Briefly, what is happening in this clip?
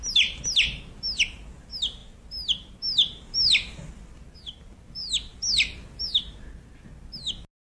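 Domestic chicken chick peeping.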